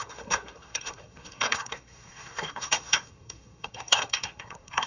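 Steel roller chain of a lawn aerator clinking and rattling as it is handled and fed around a sprocket: a string of irregular metallic clinks.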